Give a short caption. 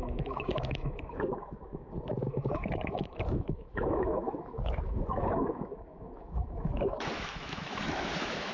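Muffled underwater sound of water sloshing and gurgling around a submerged camera, with irregular knocks.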